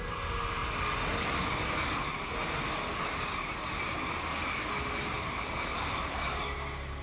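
ICE high-speed electric train passing at speed close by: a loud, steady rush of wheels on rail and air. It swells at once as the train comes alongside and eases slightly near the end as the last cars go by.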